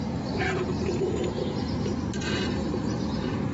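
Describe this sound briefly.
Handling noise from a mini doll and a small plastic toy tricycle being positioned on a wooden tabletop.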